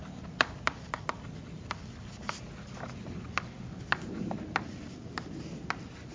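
Chalk writing on a chalkboard: an irregular series of sharp taps and short scratches as letters are written.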